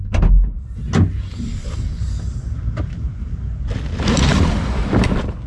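Knocks from tools in a bag in a car's closed cargo area over a low rumble, then the hatchback's rear hatch unlatching and opening, with a noisy stretch and a sharp clunk a second before the end.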